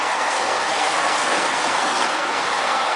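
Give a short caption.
Freight train of covered sliding-wall wagons and flat wagons rolling past, a steady loud rumble of wheels on rail with faint wavering high tones over it.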